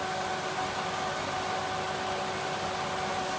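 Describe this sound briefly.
Horizontal multi-spindle gang drilling machine running, its row of drill spindles cutting holes through a round steel bar.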